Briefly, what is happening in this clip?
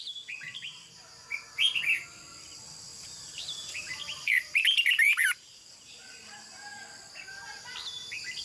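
Red-whiskered bulbul singing.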